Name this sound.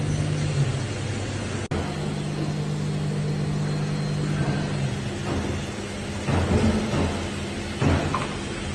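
CNC machine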